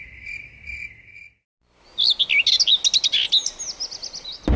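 A cricket chirps in evenly spaced pulses at one steady pitch. After a short gap a songbird sings a quick run of high chirps, ending in a fast trill of falling notes. Near the end a loud low noise cuts in abruptly.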